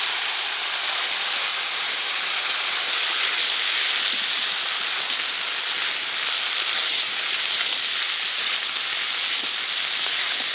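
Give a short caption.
Potato pieces frying in hot oil with a ground spice paste in a large metal kadai, a loud steady sizzle.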